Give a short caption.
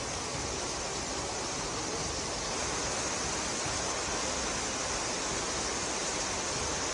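Heavy rain: a steady, loud hiss of a downpour, with water streaming and splashing off roof edges.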